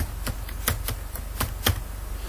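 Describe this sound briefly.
Computer keyboard keys tapped in short, irregular strokes, about a dozen keystrokes, over a steady low hum.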